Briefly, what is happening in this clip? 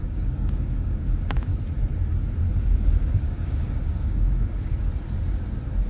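Steady low rumble of engine and tyres heard from inside a car's cabin while it drives slowly.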